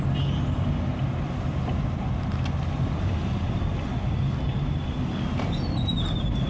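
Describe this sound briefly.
Car engine and road noise heard from inside the cabin while driving in city traffic, a steady low drone.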